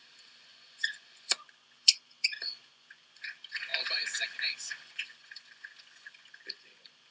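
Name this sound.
clicks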